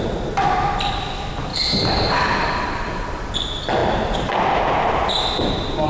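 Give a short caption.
A real tennis rally: the hard ball struck by wooden rackets and knocking off the walls, sloping penthouse roof and floor of the court, each knock ringing in the echoing hall.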